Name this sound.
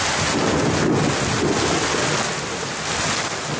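rain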